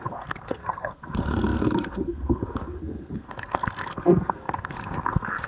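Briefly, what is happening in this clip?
Underwater sound close to a sperm whale: bubbling and gurgling with many irregular sharp clicks and knocks.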